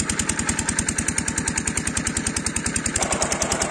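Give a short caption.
Rajkot-type 8 hp single-cylinder diesel engine of an irrigation pumping set running steadily under load as it pumps water, a fast, even beat of firing strokes.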